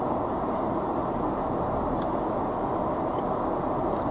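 Steady, loud rushing noise inside a car, with a faint high tick about once a second.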